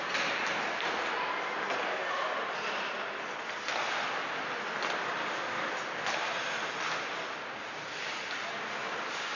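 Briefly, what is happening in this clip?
Ice hockey play in a rink: skates scraping the ice and sticks and puck clacking, with many sharp clicks and knocks, over the voices of the arena crowd.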